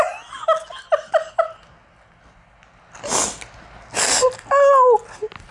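A woman giggling in short, quick bursts, then, after a short pause, two loud crunches about a second apart as a crunchy gluten-free pretzel is bitten, followed by a brief vocal sound.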